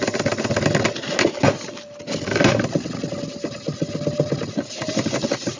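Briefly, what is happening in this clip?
Folded paper towel scrubbing hard and fast over a plastic box, a rapid rasping rub as adhesive residue softened with Goo Gone is wiped off.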